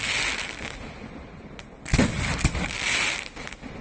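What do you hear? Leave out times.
Aerial firework shells going off one after another.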